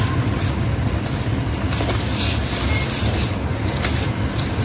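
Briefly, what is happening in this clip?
Spinach leaves rustling and stems snapping faintly as they are picked by hand, scattered small clicks over a steady low rumble.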